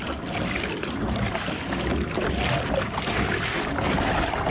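Water sloshing and lapping against a fishing kayak's hull on choppy open ocean, with wind buffeting the microphone.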